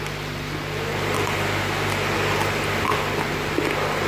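Someone biting and chewing a crunchy piece of roasted multani mitti (fuller's earth clay), a few sharp, irregular crunches over a steady low hum.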